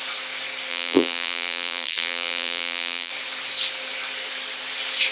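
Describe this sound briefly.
Thin white wrapping being rustled and crinkled by hands as it is pulled open around a speaker, in short scratchy bursts.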